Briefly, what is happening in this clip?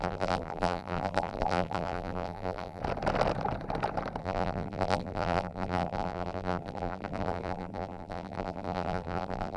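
Mountain bike rolling over a rough dirt and gravel road: steady tyre and wind noise with frequent knocks and rattles as the bike and its mounted camera jolt over the bumps.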